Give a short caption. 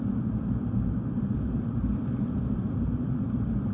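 Hurricane Ian's wind blowing steadily, buffeting the microphone with a deep, unbroken rumble.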